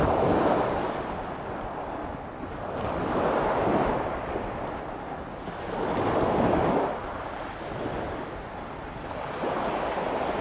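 Small waves breaking on a shingle beach, the surf swelling and falling back about every three seconds.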